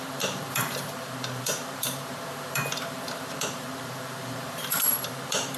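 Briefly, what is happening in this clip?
Metal wrench clinking and tapping against the brass air fitting and bolts of a new air-brake chamber as it is tightened by hand.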